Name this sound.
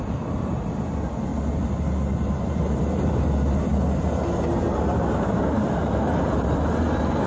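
wheel loader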